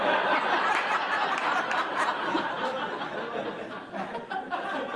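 A roomful of people laughing and talking over one another. It is loudest at the start and eases off a little.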